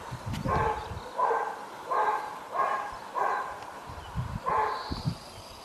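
An animal calling six times in short, evenly paced calls, about one every two-thirds of a second, with a longer gap before the last one.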